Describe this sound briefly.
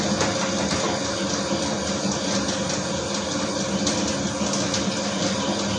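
Homemade donut-dough mixer running steadily: its electric motor and drive give a continuous hum with a rough mechanical rumble as the bowl kneads the dough.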